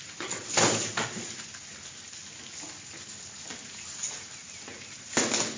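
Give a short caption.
Foam swords striking during sparring.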